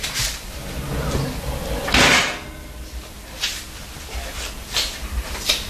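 A kitchen door shut with one sharp bang about one and a half seconds in, followed by a few lighter knocks and clicks.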